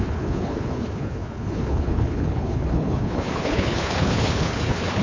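Heavy ocean swell breaking over a rocky slab: a low rumble of surf, then from about halfway a loud hissing rush of spray and foaming water washing across the rock.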